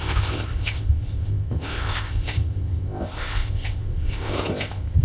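Gloved hands kneading raw minced meat mixed with onion, parsley and breadcrumbs in a glass bowl: repeated soft squelches of the meat being squeezed and turned, with a brief knock near the end.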